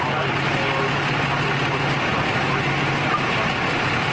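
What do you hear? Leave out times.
Steady hum of idling fire department rescue vehicles, with indistinct voices of people talking.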